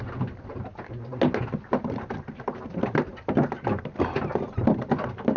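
A string of light, irregular taps and knocks: handling noise as small fish are unhooked by hand from a multi-hook bait rig against a boat's side.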